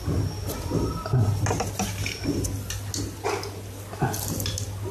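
Handling noise: scattered light clicks and taps as a plastic soldering iron and its cord are handled, over a faint steady low hum.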